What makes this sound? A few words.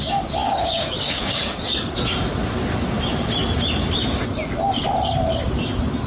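dove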